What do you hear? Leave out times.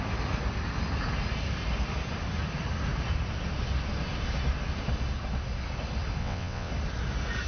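Freight train of open wagons and tank cars behind a VL8m electric locomotive rolling past.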